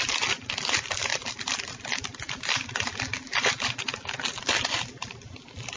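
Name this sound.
pack wrapper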